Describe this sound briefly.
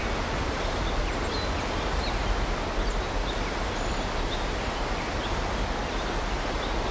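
Steady ambient background noise, a low hum under an even hiss.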